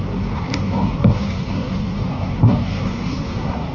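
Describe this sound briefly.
Wooden spoon stirring a stiff flour, milk and egg bread dough in a stainless steel mixing bowl: a faint scraping.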